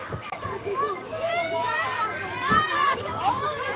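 A crowd of schoolchildren chattering and calling out all at once, many high voices overlapping, with a louder shout near the end.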